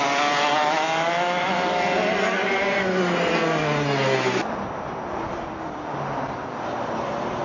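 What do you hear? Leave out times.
TKM two-stroke kart engines revving as karts pass on the track.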